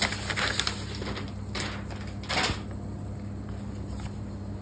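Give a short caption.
Rustling and crinkling of the thin protective wrap being peeled and handled on a new MacBook Pro, mixed with small taps and clicks of fingers on the aluminium case.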